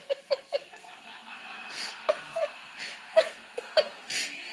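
A person laughing in short repeated 'ha' bursts: a quick run at the start, then scattered laughs, picking up again near the end.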